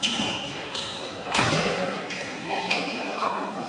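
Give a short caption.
Badminton rally in a large hall.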